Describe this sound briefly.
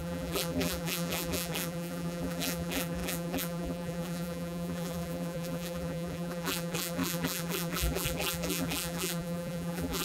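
Edges of a small laser-cut wooden heart being sanded by hand to round them off.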